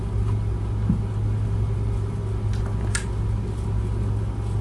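Clicks from handling a small USB sound card and its cable plugs: a faint click a little before three seconds in, then a sharper click just after, over a steady low hum.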